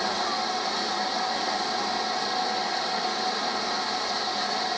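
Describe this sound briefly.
A standing steam locomotive hissing steam steadily, with faint steady tones running through the hiss.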